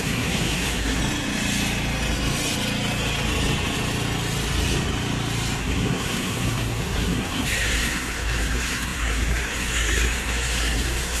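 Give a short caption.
Optima steam cleaner running during interior detailing: a steady low motor rumble under a hiss.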